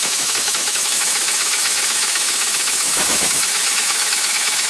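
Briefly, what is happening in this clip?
Hardware-store steam engine running on compressed air: a steady hiss of air escaping through its copper pipework, with fast, even pulses from the piston strokes. It grows louder briefly.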